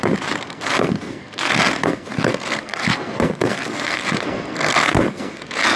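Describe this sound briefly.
Aerial fireworks bursting in rapid succession.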